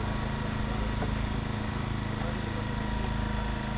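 Small petrol engine of a hydraulic rescue-tool power unit running steadily at a constant speed.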